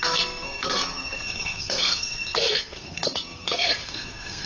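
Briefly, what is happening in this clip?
Steel ladle repeatedly clanging and scraping against a steel wok while stir-frying lemongrass, galangal and chili, each strike leaving the wok ringing briefly, over a sizzle from the pan.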